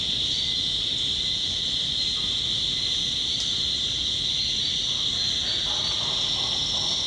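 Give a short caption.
Dusk chorus of tropical forest insects: a dense, steady, high-pitched shrilling.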